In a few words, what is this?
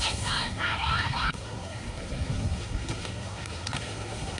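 wind noise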